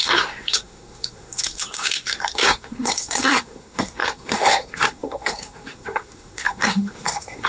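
A person crunching and chewing loaded tortilla-chip nachos, a run of short, crisp, irregular crunches.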